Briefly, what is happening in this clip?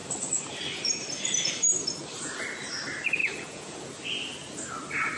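Several wild birds calling and singing in the dawn chorus.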